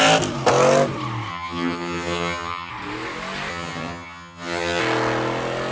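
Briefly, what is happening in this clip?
Pickup truck doing a burnout and donuts: its engine revs hard in repeated surges, pitch rising and falling several times, while the spinning rear tires squeal and hiss on the pavement.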